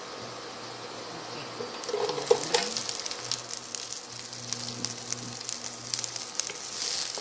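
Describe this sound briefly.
Chopped red and green bell peppers and onion sizzling as they are sautéed with garlic in oil in a nonstick pan. A wooden spatula scrapes and clicks against the pan as they are stirred.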